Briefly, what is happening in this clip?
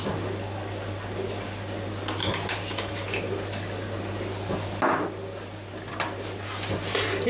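Metal spoon and whisk clinking and scraping in a small saucepan while a butter and sour-cream (Schmand) sauce is stirred.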